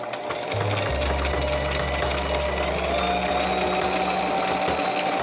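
Brother XL2600i electric sewing machine stitching a hem through fabric at slow pedal speed: a steady motor whine with rapid needle ticking. It builds up over the first second and picks up a little speed about halfway through.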